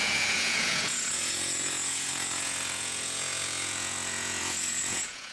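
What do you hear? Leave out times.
Electric demolition hammer with a chisel bit running and breaking up a stone curb.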